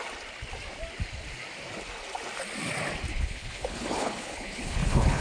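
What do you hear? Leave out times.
Small waves lapping and washing over a shell-grit shore.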